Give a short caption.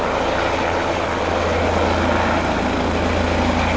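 Bell 407GXi helicopter running close by: the steady noise of its single turboshaft engine and rotor.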